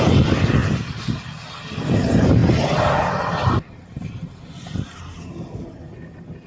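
Vehicle tyres hissing through standing water on a rain-soaked road, a loud swish twice; the second, from a pickup truck, cuts off abruptly about three and a half seconds in. Then a quieter, even hiss of rain on the wet asphalt.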